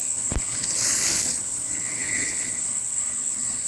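Steady high-pitched insect buzz in bushland, with a single sharp click about half a second in.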